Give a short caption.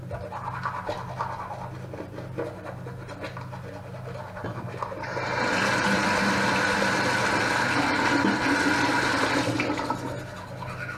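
Toothbrush scrubbing teeth in rough strokes.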